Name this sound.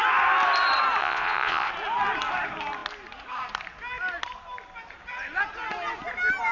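cheering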